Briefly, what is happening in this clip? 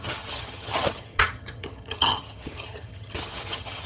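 A rag wetted with brake cleaner rubbed quickly back and forth over hard-PVC parts, wiping them clean, a rapid scrubbing rustle.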